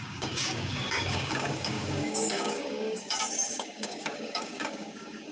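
A metal slotted spoon clinking and scraping against an aluminium kadhai as deep-fried samosas are lifted out of the oil. The clicks are scattered and sharp, with a quick run of them about three seconds in.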